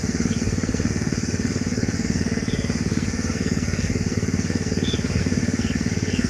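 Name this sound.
bird chicks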